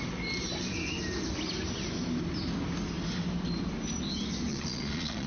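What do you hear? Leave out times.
Garden ambience: a steady low rumble, with small birds chirping briefly now and then.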